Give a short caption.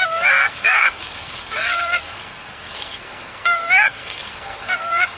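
Baby macaque crying: short, wavering squealing calls that come in quick clusters of several at a time.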